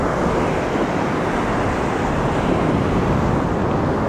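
Ocean surf washing and breaking, with wind buffeting the microphone: a steady rushing of water and wind noise.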